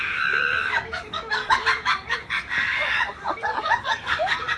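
Voices laughing and snickering in short bursts, after a high, held sound about a second long at the start.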